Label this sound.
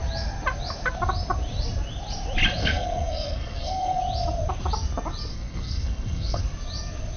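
chicken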